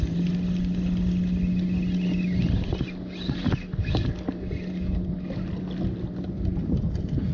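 Spinning reel being cranked to bring in a small fish, with a few clicks and rattles near the middle, over a steady low hum and wind buffeting the microphone.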